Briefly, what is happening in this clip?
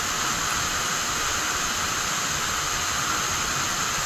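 A loud, steady hiss that does not change, with no other sound standing out.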